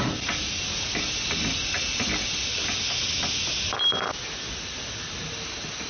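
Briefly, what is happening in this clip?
Hand tools working on a cast-iron diesel engine block: scattered metal clinks, scrapes and knocks from a socket wrench and extension, over a steady high hiss that changes level abruptly several times.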